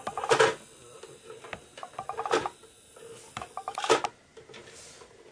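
Fisher-Price Press 'n Go pink monster truck toy ratcheting as it is pressed down and pushed: three quick runs of plastic clicking about a second and a half apart.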